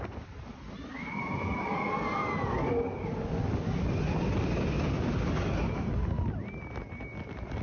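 Expedition Everest roller coaster train running along its track at speed, a loud rumble mixed with rushing air. Long high-pitched tones are held over it three times.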